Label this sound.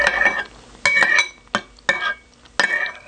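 spoon and chewing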